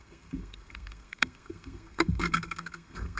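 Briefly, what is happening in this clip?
Knocks and water on the deck of a bass boat in the rain: irregular low thumps and sloshing against the hull, and sharp ticks of raindrops on the camera housing.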